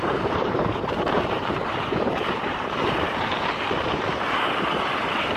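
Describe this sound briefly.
Steady rushing of wind buffeting the microphone as it moves quickly.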